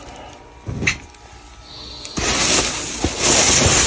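A plastic shopping bag rustling and crinkling as it is handled, starting about halfway through and growing louder. One light tap about a second in.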